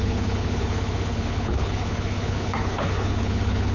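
A steady low hum, with a light knock about one and a half seconds in and two faint clicks a second later, as the front trunk lid of a Porsche 911 is handled.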